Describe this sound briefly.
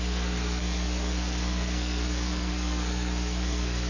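Steady electrical hum with a low drone and a couple of higher hum tones over an even hiss, unchanging throughout: the background noise of an old film soundtrack.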